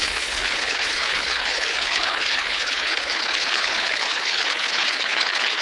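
Loud, steady, even hiss that starts abruptly and cuts off suddenly near the end, strongest in the upper-middle range.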